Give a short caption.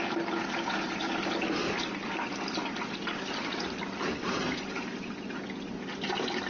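Aquarium gravel vacuum siphoning: water running and splashing through the hose into a bucket while the tube works through the gravel.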